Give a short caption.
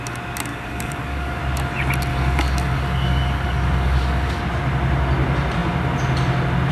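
A diesel work-train locomotive approaching through a subway tunnel.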